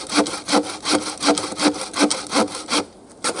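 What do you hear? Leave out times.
Wooden-framed bow saw cutting through a log in quick, steady back-and-forth strokes.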